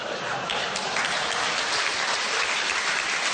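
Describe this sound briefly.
Audience applauding.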